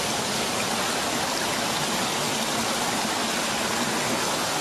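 Canyon stream water rushing and splashing through a narrow rock channel: a steady, unbroken rush.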